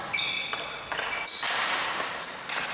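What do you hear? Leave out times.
Ball hockey play on an indoor rink floor.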